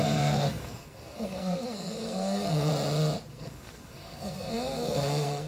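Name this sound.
snoring person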